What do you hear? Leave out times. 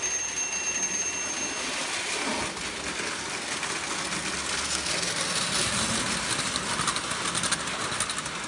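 O gauge toy electric trains running on the layout: motors humming and metal wheels clattering over tinplate track, with many small clicks.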